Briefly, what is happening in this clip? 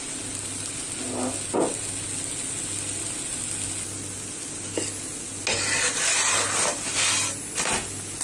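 Butter-brushed katmer flatbread frying in a pan, a steady faint sizzle dotted with many small crackles.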